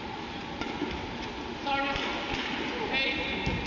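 Badminton rally: rackets striking the shuttlecock with sharp ticks, and court shoes squeaking on the court mat twice, about two and three seconds in, over steady arena crowd chatter.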